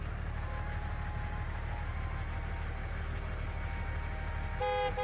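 Tractor engine idling with a steady low rumble. A horn beeps twice in quick succession near the end.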